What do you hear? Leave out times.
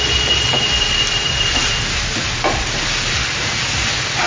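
Onions and a ground onion–red chilli paste sizzling in hot oil in a nonstick frying pan as a spatula stirs them, with scattered scrapes and taps of the spatula on the pan.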